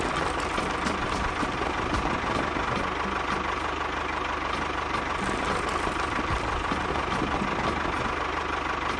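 Tractor engine running steadily at idle: an even, unbroken drone with a thin steady tone over it.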